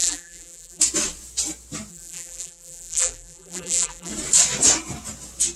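Pine-flake wood shavings rustling and scratching in short, irregular bursts as hands spread the bedding around the floor of a wooden crate.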